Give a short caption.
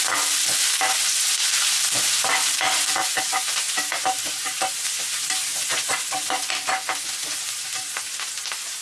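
Chopped garlic, ginger and green chillies sizzling in hot oil in a metal frying pan, with a metal spoon scraping and clinking against the pan as they are stirred.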